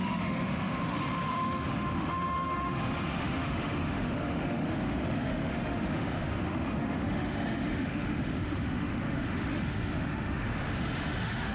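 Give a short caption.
Boeing 737 jet engines spooling up to takeoff thrust.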